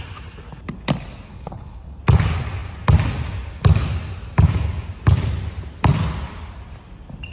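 Basketball dribbled on a hardwood gym floor: about eight hard bounces, most of them three-quarters of a second apart, each ringing out in the large hall. The bounces stop about two-thirds of the way through, and a few faint short squeaks follow near the end.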